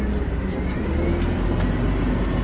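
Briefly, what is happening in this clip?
City traffic.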